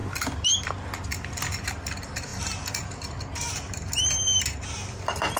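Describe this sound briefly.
A Triton sulphur-crested cockatoo chick gives a few short, high squeaks.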